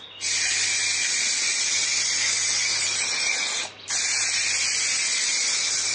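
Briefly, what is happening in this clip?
Quick rubbing strokes of light hand sanding.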